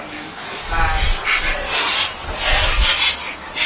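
Breathy hisses and rubbing handling noise close to the microphone, with low thumps, as hands move about right by it.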